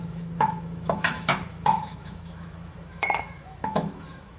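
A spoon clinking against a stainless steel pot and a glass jar as sauce is scooped from the pot into the jar: a string of sharp clinks with a short ring, loudest about two seconds in.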